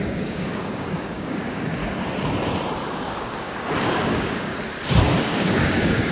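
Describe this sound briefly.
Small sea waves breaking and washing up a sandy beach.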